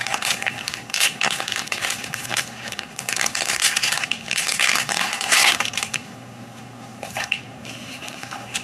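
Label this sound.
plastic bag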